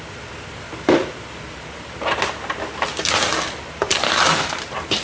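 Computer hardware being handled inside a desktop case: a sharp knock about a second in, then irregular clattering and scraping of metal parts.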